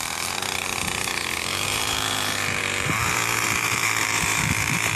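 A small engine running steadily nearby, with a few low knocks of handling in the second half.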